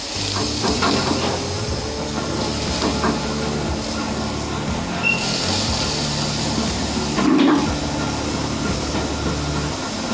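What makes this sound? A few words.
car hoist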